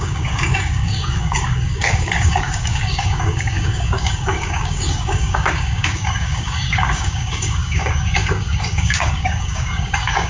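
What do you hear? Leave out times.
Dog eating kibble mixed with moist food from a stainless steel bowl: faint, irregular crunching and clicking as it chews.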